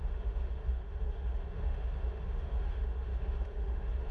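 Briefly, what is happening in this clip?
Steady wind rush buffeting the microphone of a handlebar-mounted camera on a moving bicycle, a deep, unbroken noise with no distinct events.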